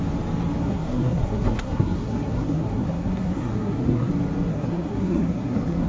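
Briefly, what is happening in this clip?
Sumitomo 490 excavator's diesel engine running steadily, heard from inside the cab, with short rising and falling tones from the hydraulics as the machine works between the dig face and the truck.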